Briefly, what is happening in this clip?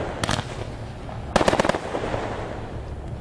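Pyrotrade Taifun multi-shot firework firing shot after shot.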